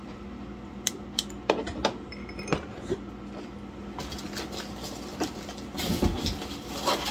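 Handling sounds: a few light clicks and knocks as a glass and a flashlight are set down, then rustling of packing material as the next wrapped piece is taken from the box, louder near the end.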